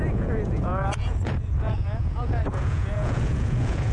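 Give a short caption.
Wind blasting across the camera microphone during a tandem skydive.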